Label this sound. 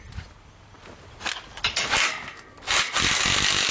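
cordless drill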